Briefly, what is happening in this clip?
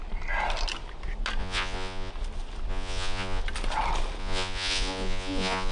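Footsteps and rustling through dry leaves and brush, an irregular run of crackles and crunches, with faint muffled voices in the background.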